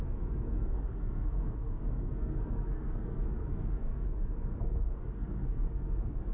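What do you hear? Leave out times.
A car being driven: a steady low rumble of road, tyre and engine noise.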